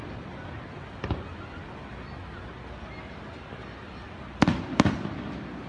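Aerial firework shells bursting: a faint bang about one and a half seconds in, then two loud booms in quick succession near the end, each trailing off in a low rumble.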